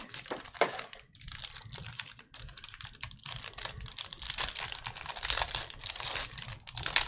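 Plastic trading-card pack wrapper crinkling and tearing as it is pulled open and handled, an irregular crackle of small clicks that grows louder for a few seconds past the middle.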